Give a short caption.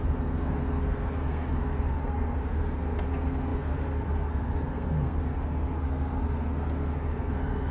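A steady low mechanical hum and rumble with a few steady tones in it, and a few faint clicks of hands and tools working in the open radar scanner housing.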